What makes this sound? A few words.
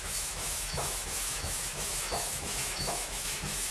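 hand sanding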